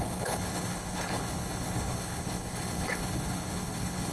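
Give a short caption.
Light clicks from the auto-function trigger and record-size feeler mechanism under the removed platter of a Technics SD-QD3 turntable as it is worked by hand.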